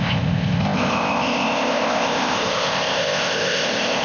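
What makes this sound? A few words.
race car engine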